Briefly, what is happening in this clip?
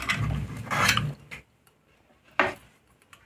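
A knife scraping softly along the inside edge of an aluminium cake tin, loosening the baked cake from the sides.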